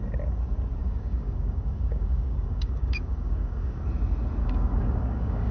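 Steady low outdoor rumble with a few faint clicks.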